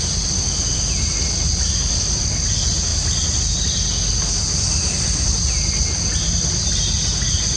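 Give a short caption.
Insect chorus: a steady high-pitched drone that does not let up, over a low steady rumble.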